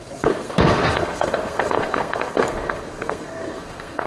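Aerial fireworks shells bursting. There is a sharp bang about half a second in and a louder bang just after it, followed by a dense run of quick crackling pops that thins out over the next two seconds.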